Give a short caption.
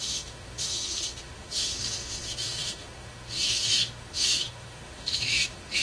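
Vintage Henckels 415 straight razor scraping through lathered stubble on the cheek: runs of short, quick, high rasping strokes with pauses between runs. The edge is one its owner honed himself and judges could have been sharper.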